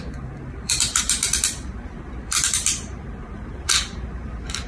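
Quick runs of small plastic clicks from the twist lever of a miniature claw-machine toy being turned, then a single click about four seconds in; the mechanism is stuck, as the owner thinks.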